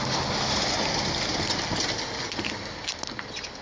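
Steady outdoor background noise, a hiss-like haze, with a few sharp clicks about three seconds in.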